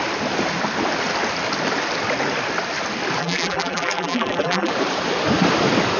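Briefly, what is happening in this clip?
Small lake waves lapping and washing against a concrete break wall and shoreline rocks, a steady wash, with a few faint clicks.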